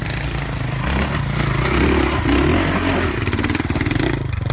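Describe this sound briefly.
KTM dirt bike engines revving hard and easing off, the pitch rising and falling.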